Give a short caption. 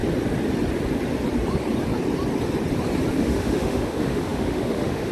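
Steady noise of ocean surf breaking on a sandy beach, with wind buffeting the microphone.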